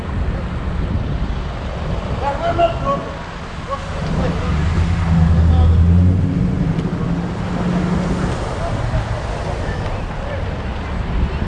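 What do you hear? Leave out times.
City street traffic heard from a moving bicycle: a steady low rumble of passing cars.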